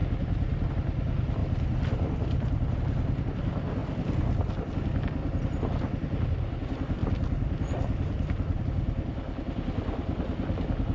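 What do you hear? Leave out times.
Adventure motorcycle engine running steadily, with a few short knocks.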